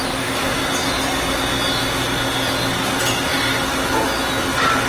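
Steady mechanical hum from running machinery, with a couple of light knocks, the clearer one near the end.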